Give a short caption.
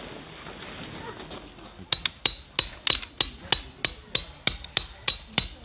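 Hammer driving a tent stake into gravel.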